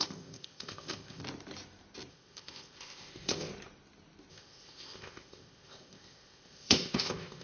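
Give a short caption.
Irregular plastic clicks, knocks and rubbing as two rods are forced into a stiff new rubber-bush clip on a plastic knapsack sprayer tank.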